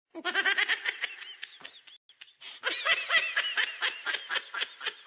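Laughter in quick, rapid pulses, in two bouts with a short break about two seconds in.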